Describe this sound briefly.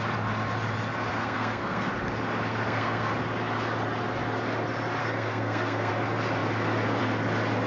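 Fendt 926 Favorit tractor's six-cylinder diesel engine running steadily under load with a low drone, mixed with the noise of the Strautmann spreader's PTO-driven beaters throwing out old silage. The sound grows gradually louder as the rig comes closer.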